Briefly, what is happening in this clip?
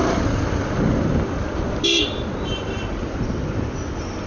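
Bajaj Pulsar 150 motorcycle running at low speed in town traffic, a steady engine and road rumble.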